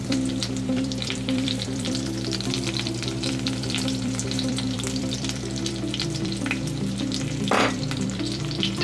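Breaded chicken cutlets frying in olive oil and butter in a nonstick skillet, a steady sizzle with crackling spatters, just after being turned. A single sharp clatter comes about seven and a half seconds in.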